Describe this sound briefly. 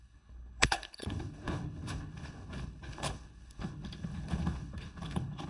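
Small clicks, taps and scrapes of hands and a screwdriver working at an electric dryer's terminal block, taking out the ground–neutral bonding strap for a four-prong cord.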